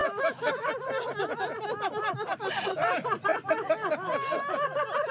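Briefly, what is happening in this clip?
A group of about five adults laughing together without pause, several voices overlapping: deliberate laughter-yoga laughter held on the out-breath.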